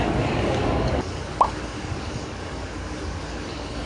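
A single short, loud pop that slides quickly upward in pitch, about one and a half seconds in. Before it, busy mall background chatter cuts off suddenly to quieter ambience about a second in.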